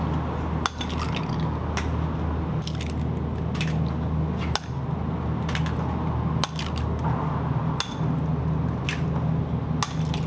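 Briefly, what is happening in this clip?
Boiled eggs being handled in water.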